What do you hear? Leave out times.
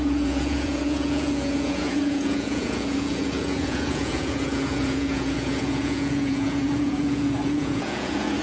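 A vehicle engine running steadily at a constant pitch.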